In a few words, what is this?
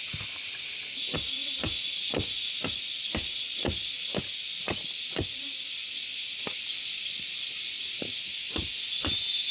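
hatchet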